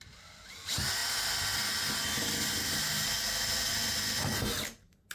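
Cordless drill running steadily for about four seconds as its bit drills a pilot hole through the metal front panel of an antenna tuner, then stopping abruptly; a single short click follows near the end.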